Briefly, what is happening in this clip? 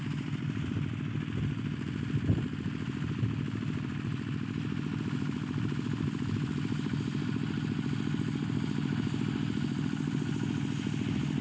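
Two-wheel walking tractors (power tillers) running steadily as they plough a muddy field, with a few short knocks along the way.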